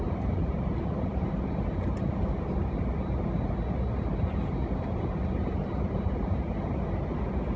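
Steady low rumble inside the cabin of an Airbus A319 taxiing on the ground, its jet engines near idle.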